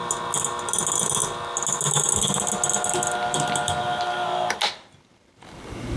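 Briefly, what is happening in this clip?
Electric hand mixer beating cubes of unsalted butter in a glass bowl.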